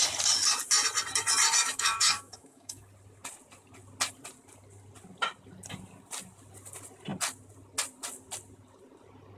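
A wire mesh strainer scraping and rattling against an aluminium kadai as fried french fries are scooped out of the oil, for about three seconds. Then scattered light clicks and taps as the strainer of fries is held and shaken over the pan to drain.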